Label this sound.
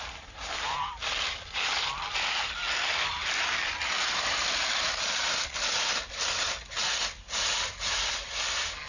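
goose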